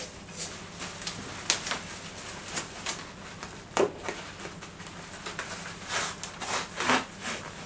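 Clear plastic bags and tissue paper rustling and crinkling as small fragments are packed into them by hand: a string of short, irregular crackles, with a few louder ones around the middle.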